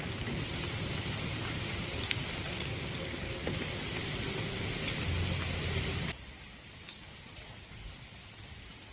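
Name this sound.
rain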